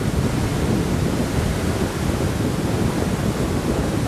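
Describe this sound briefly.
Surging muddy floodwater rushing and churning in a continuous dense wash of noise, heaviest in the deep end, with wind buffeting the microphone.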